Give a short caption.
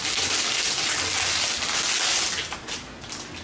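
Plastic packaging crinkling and rustling as a pair of socks is pulled out of it.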